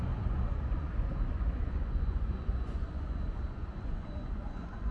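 Low rumble of street traffic as a car drives by on the road, easing off slightly about two thirds of the way through.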